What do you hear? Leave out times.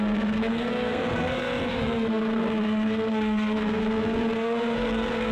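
A 250mm quadcopter's motors and propellers whining loudly from on board, the pitch wavering slightly as the throttle shifts.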